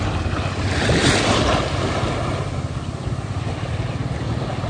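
Small waves washing over shallow sand at the water's edge, with wind rumbling on the microphone; the wash swells about a second in.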